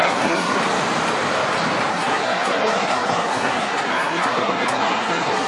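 Steady, even rushing outdoor noise with no engine, horn or other distinct tone: wind and sea ambience.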